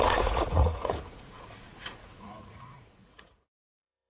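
Rushing spray of a snowboard sliding through a slushy meltwater pool, fading away over the first second or so. A faint voice a little after two seconds, then silence.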